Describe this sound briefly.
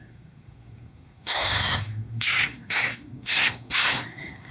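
Five bursts of soapy water from a garden sprayer set to its shower pattern, hitting a leaf and wet soil. The first burst is the longest.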